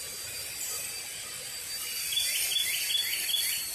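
A bird calls four quick downward-sliding chirps a little over two seconds in, over faint steady outdoor hiss and a thin, steady high whine.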